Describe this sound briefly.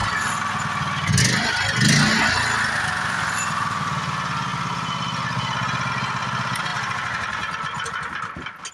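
Predator 420 single-cylinder engine running steadily.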